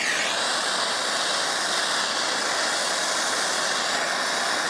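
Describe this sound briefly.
Plumber's gas torch burning with a steady rushing hiss while heating a copper pipe joint into a brass elbow to sweat solder.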